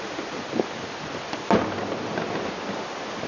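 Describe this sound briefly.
Fireworks going off.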